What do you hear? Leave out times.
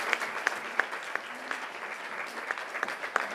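Audience applauding.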